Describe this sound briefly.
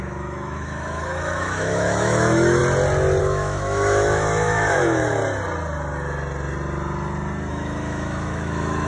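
A pickup truck's engine revving up and down repeatedly under a loud hiss of spinning, screeching tires as the truck does burnout donuts.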